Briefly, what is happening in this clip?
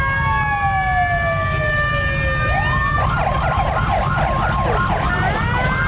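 Several police car sirens sounding at once.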